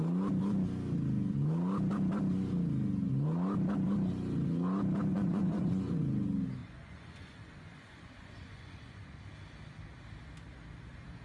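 A vehicle's engine revved hard four times in a row, its exhaust blasting through a hollow log pressed over the tailpipe. About six and a half seconds in it cuts off suddenly, leaving a quieter, steady rushing noise.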